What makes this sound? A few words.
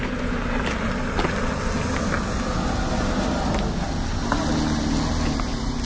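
vehicle engine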